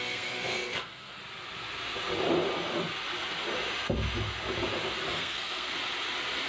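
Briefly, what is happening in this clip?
Electric angle grinder cutting into a blue plastic barrel, its disc running steadily under load.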